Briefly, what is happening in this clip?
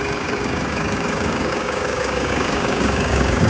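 Toyota Dyna truck engine running.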